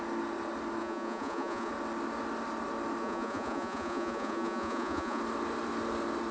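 Timberjack 230 skidder's Detroit Diesel engine running steadily under load as the machine pushes snow with its front blade, growing slightly louder toward the end.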